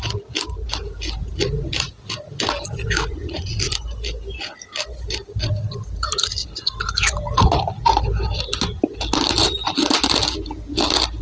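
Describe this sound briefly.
A person chewing hard, crunchy chunks close to the microphone.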